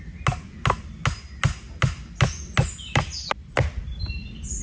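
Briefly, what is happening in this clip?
Axe chopping wood.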